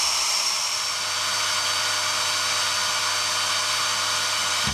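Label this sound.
drill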